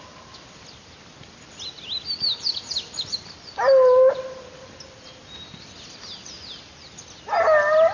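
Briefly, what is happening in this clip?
Foxhounds baying faintly from far off, trailing a wild boar. Drawn-out bays come first.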